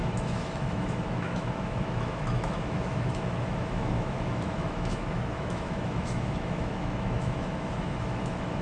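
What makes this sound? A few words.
ship machinery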